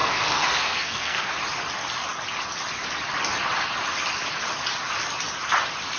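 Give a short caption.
Heavy rain falling steadily and splashing on the wet ground.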